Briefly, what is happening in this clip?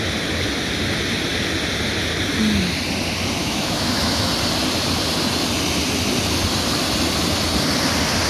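Small forest-creek waterfall pouring over a rock ledge into a pool: a steady rush of falling water, its tone shifting slowly now and then.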